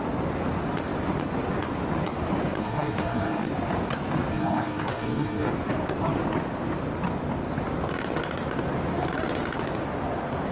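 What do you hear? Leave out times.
Fireworks fired from the CN Tower: rapid bangs and crackling from the shells.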